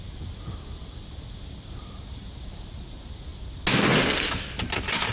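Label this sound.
rifle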